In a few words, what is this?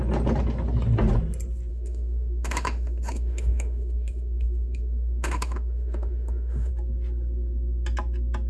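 screwdriver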